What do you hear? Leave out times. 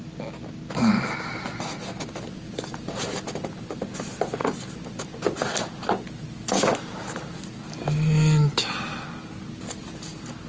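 Handling of a cardboard product box on a desk: the lid worked off the tablet's inner box, with scattered taps and knocks, a brief scrape and rustling of the tablet's plastic wrap.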